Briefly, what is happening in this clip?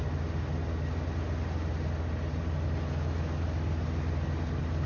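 Inboard/outboard motor of a Weekend 820 cabin cruiser running steadily under way, a low even engine drone.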